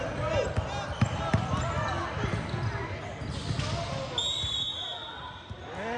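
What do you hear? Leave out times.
Basketball bouncing on a hardwood gym floor during a game, with players' and spectators' voices echoing in the large hall.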